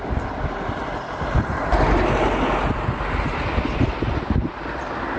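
Wind buffeting the microphone with a low rumble, and a road vehicle passing by, its tyre noise swelling up a little after one and a half seconds in and fading again near the end.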